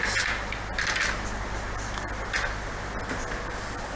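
Computer keyboard keys clicking as a short word is typed, in a few quick clusters of keystrokes during the first two or three seconds.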